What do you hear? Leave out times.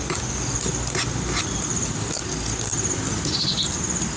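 Insects chirring steadily on a high note, with a string of sharp crunches and smacks as a man chews adobo quail, bones and all.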